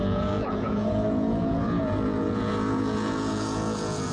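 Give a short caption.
Fox-body Ford Mustang drag car running hard down the drag strip. The engine note climbs, steps back at gear changes and climbs again.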